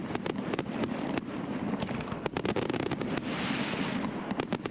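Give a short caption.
Fireworks going off.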